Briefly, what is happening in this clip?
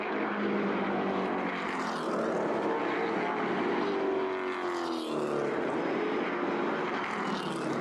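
Racing pickup truck engines at full throttle on an oval track. Their pitch sweeps up and down as trucks pass by again and again.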